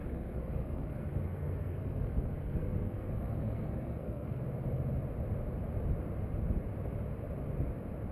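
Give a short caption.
Low, uneven outdoor rumble of street traffic and wind on the microphone.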